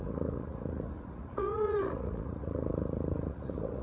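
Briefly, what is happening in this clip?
Brown tabby cat purring steadily while being stroked.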